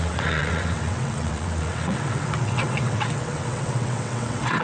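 A few faint clicks and taps of metal from gloved hands working the last bolts and taking hold of a transmission valve body, the loudest cluster near the end, over a low steady hum.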